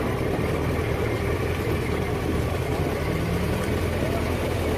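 Motorcycle engines idling, a steady low drone.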